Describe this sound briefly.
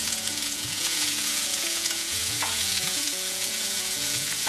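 Sliced onions sizzling in hot mustard oil in a non-stick frying pan while a plastic spatula stirs them, with a few scrapes and taps of the spatula against the pan.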